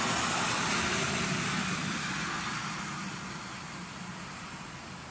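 Rain falling on wet concrete, with the hiss of a vehicle's tyres on the wet road swelling to a peak about half a second in and then fading away.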